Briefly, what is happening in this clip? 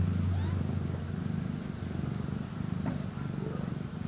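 Black-and-white kitten purring steadily in a low, even rumble.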